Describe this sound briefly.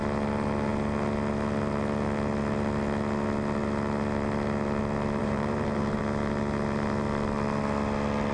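Paramotor engine and propeller running steadily in flight, one even drone.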